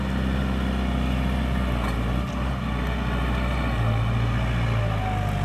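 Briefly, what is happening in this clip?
Kubota M7040 tractor's diesel engine running steadily under load as it pulls a tined cultivator through the soil.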